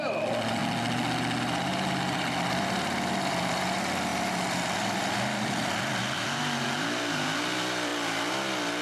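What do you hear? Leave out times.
Supercharged engine of a two-wheel-drive pulling truck running at high revs under load as it drags the weight-transfer sled.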